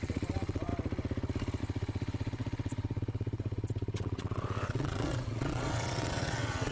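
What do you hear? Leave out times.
Yamaha YZ125 two-stroke dirt bike engine idling steadily.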